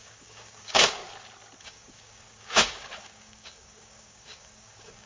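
A hoe chopping into grassy ground: two hard thuds about two seconds apart, with a few faint ticks between.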